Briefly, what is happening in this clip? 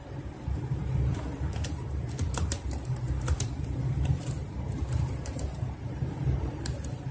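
Typing on a computer keyboard: quick, irregular keystroke clicks, some in short runs, over a steady low hum.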